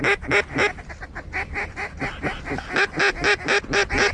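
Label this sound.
duck call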